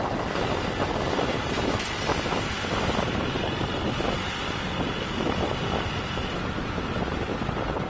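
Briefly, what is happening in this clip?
A 1978 Case 580C loader backhoe's engine running as the machine drives and turns on gravel.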